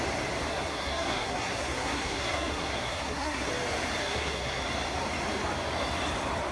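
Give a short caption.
Intercity passenger train running through a station at speed without stopping: a steady rumble of steel wheels on rail as the carriages pass.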